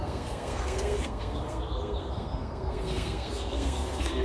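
Racing pigeons cooing: a run of soft, low coos repeating every second or so, with faint songbird chirps above them.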